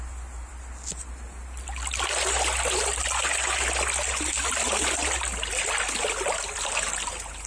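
Water splashing and trickling in the shallow river, starting a little over one and a half seconds in and dying away near the end.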